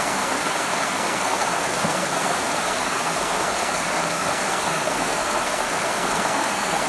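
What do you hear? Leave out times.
A creek running over rocks, a steady, unbroken rush of flowing water.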